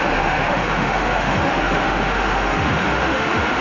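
Electric cooling fan of an add-on A/C condenser running steadily under a van, with the engine idling and the air-con switched on.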